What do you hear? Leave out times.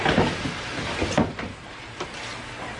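A large cardboard shipping box being lifted up off its contents.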